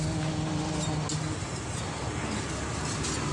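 Steady engine hum with a low drone that fades about one and a half seconds in, over street noise, with a few sharp clicks.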